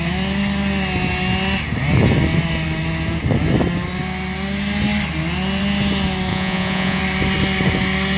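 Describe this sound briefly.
John Deere Timberjack 1110D forwarder's diesel engine running as its crane works.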